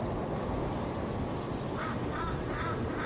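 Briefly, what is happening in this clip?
A bird calling repeatedly.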